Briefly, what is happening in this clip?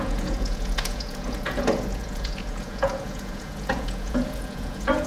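Wooden spoon stirring chopped red onion in a frying pan, knocking and scraping against the pan at irregular moments, over a steady sizzle of the onion frying in olive oil to brown.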